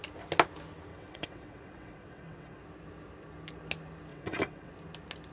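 Pens and a felt-tip marker being handled on a desk: put down, picked up and uncapped, giving a few short plastic clicks and taps, the sharpest about half a second in and another group near the end, over a steady low hum.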